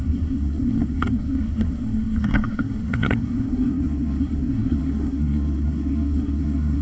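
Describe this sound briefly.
Car driving, heard from inside the cabin: a steady low rumble of engine and tyres on the road, with a few sharp knocks.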